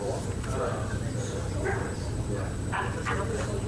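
Indistinct conversation among people in a large room, over a steady low hum, with a few short sharp sounds about three seconds in.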